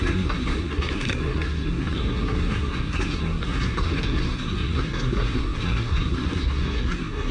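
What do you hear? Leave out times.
Freight cars (covered hoppers, a gondola and tank cars) rolling past: a steady rumble of steel wheels on the rails with many sharp clicks.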